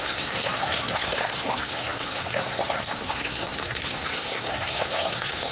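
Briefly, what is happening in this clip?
Small water fountain running: water falling steadily and splashing into a basin, a constant hiss of many tiny splashes with almost no low rumble.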